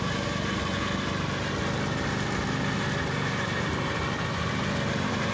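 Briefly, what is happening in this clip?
Small gasoline engines of walk-behind concrete power trowels running steadily.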